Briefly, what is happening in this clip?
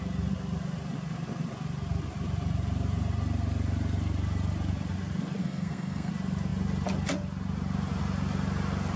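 Suzuki Cappuccino's K6A three-cylinder turbo engine idling steadily through an aftermarket muffler.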